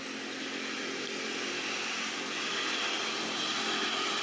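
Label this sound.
engine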